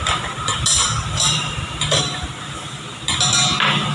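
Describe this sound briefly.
Scattered clicks and light metal clinks from handling an electric hand mixer, its steel beaters knocking against a stainless steel mixing bowl holding eggs and sugar; the motor is not yet running.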